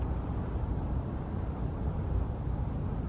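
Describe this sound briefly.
Steady low rumble of outdoor background noise.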